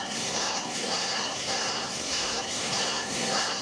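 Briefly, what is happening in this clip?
Metal lathe taking a single cut on a rusty brake drum: the cutting tool scraping across the turning drum with a steady rasping hiss and irregular pulses in it.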